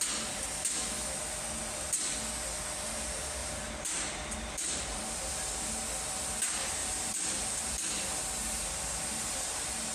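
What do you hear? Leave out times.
Steady machine drone from the construction site.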